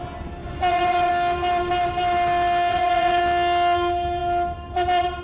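A cruise ship's horn sounding its departure blasts as it leaves port: one long, steady blast of about four seconds, then a short blast near the end.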